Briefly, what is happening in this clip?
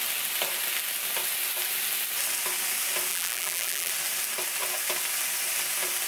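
Chicken heart skewers sizzling in oil on an electric griddle pan: a steady frying hiss with scattered small ticks and pops.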